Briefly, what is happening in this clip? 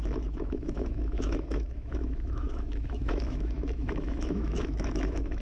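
Downhill mountain bike descending a dirt forest trail, heard from an on-board action camera: steady wind rumble on the microphone, tyres scraping over dirt and roots, and frequent short rattles and knocks of the bike over bumps.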